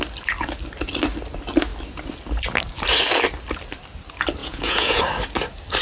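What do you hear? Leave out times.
Close-up eating sounds of a sambal-coated chicken foot: biting, crunching and chewing in irregular clicks and wet bursts.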